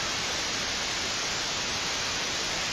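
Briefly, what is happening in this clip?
Loud, steady static hiss from a webcam microphone, even throughout.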